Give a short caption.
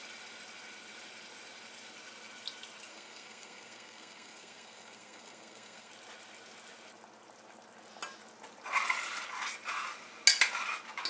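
Steady sizzling of the garlic and tamarind gravy cooking in an aluminium pot.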